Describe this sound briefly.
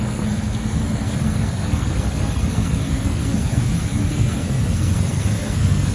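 Wind rumbling steadily on the microphone over the even splashing hiss of fountain water jets.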